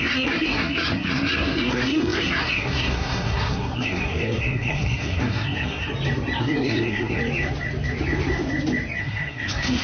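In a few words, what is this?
pigeon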